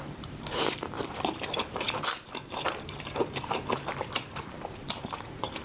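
Close-up eating sounds of a mouthful of Samyang Buldak Jjajang instant noodles being drawn in and chewed: a run of quick, wet, clicking mouth noises.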